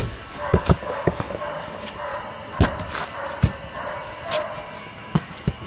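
About eight scattered sharp knocks and thumps at irregular intervals, the loudest a little under three seconds in.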